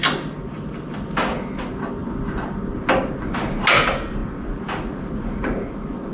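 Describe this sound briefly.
Sheet metal being handled and clamped in a hand-operated sheet metal brake: scattered clacks and knocks of metal.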